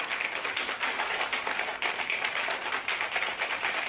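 A plastic shaker cup with a drink mix inside being shaken hard and fast, the liquid sloshing and rattling without a break.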